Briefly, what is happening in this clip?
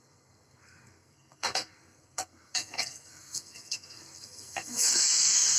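Pressure cooker venting steam: a few short spits.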